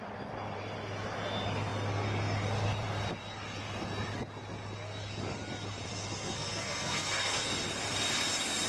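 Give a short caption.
A twin-engine jet airliner with tail-mounted engines approaches low on landing and passes overhead.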